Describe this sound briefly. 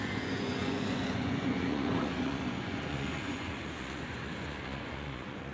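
A passing motor vehicle over steady outdoor traffic noise.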